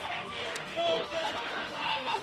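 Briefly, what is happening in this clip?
Chatter of a small crowd: many voices talking over one another at once, with no one voice standing out.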